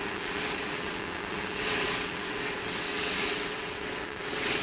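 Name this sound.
water spray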